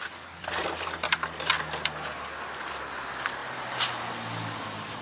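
A car driving past on the road, its low engine hum swelling a little about four seconds in, with several sharp clicks and knocks in the first two seconds.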